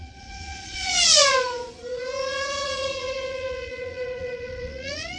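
F3E electric pylon-racing model aircraft's motor and propeller whining as it laps the course. The pitch rises as it comes on, and about a second in it passes close, loudest, with the pitch sliding down as it goes away; near the end the pitch climbs again as it comes round for the next pass.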